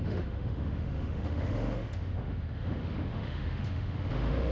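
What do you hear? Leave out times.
Adventure motorcycle engine running steadily as the bike rides a loose gravel trail, with wind rushing over the on-board microphone.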